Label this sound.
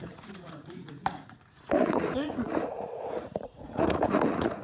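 voice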